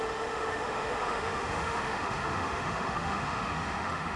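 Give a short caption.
Freight train of covered sliding-wall box wagons rolling past.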